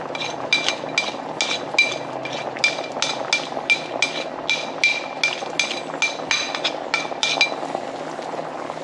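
A spoon tapping and scraping against a plate, about two or three sharp clinks a second, knocking chopped cilantro into a pan of simmering beans. The tapping stops about three quarters of the way through, leaving a steady low hum.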